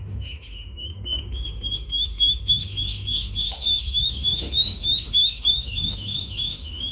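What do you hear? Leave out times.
Ducklings peeping continuously.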